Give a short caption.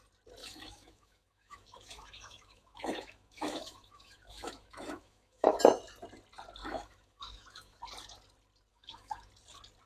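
Aluminium motorcycle footrest brackets being washed by hand in a basin of water under a running tap, with irregular splashing and sloshing.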